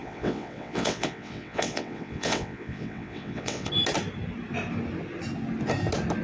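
Sharp plastic and metal clicks from a Philips RM 170 mono cassette player's tape mechanism being handled by hand, about a dozen clicks, several in quick pairs.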